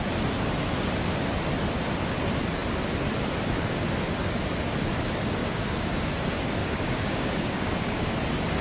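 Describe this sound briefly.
Damodar River floodwater rushing through the open gates of the Durgapur Barrage, a loud, steady, unbroken churn of turbulent water. A huge flood release is under way.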